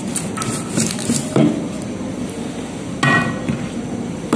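A wooden rolling pin rolling flat dough on a board, giving a few separate light knocks and clatters as it is worked and set down. The loudest knock, about three seconds in, rings briefly.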